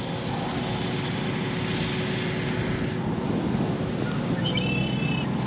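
A truck engine idling steadily, a low continuous hum under a light hiss. A short high chirp comes about five seconds in.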